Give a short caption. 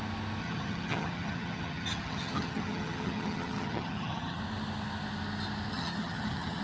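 Hitachi ZX200LC-5G hydraulic excavator's diesel engine running steadily while the boom, arm and bucket are worked.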